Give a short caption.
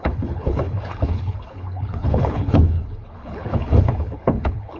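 Rowboat being rowed: the oars knock and clunk in their metal oarlocks several times with each pull, over a low rumble of water against the hull.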